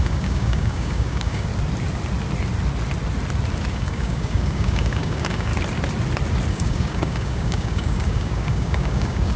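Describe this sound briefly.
Light rain: scattered drops ticking irregularly over a steady low rumble.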